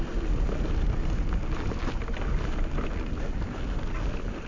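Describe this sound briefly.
Wind buffeting the microphone and mountain-bike tyres running over loose, dry dirt, with many small rattles and clicks from the bike. This is the steady noise of an electric mountain bike riding down a trail.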